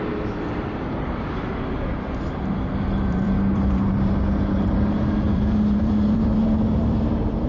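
Jet noise of an Airbus A380's four turbofan engines during a low display manoeuvre: a steady roar with humming tones in it, swelling louder from about two and a half seconds in.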